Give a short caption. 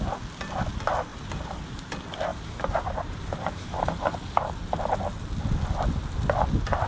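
A spatula stirring and scraping eggs and sausage in a frying pan, with the food sizzling.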